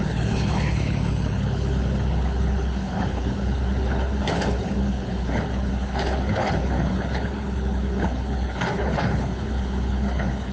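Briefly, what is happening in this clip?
Caterpillar 320D excavator's diesel engine running steadily, rising and easing with hydraulic load, with repeated sharp clanks and knocks from the bucket working broken concrete and rubble.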